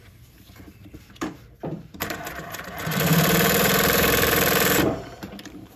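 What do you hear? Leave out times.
JUKI LH-3528A twin-needle lockstitch industrial sewing machine stitching denim.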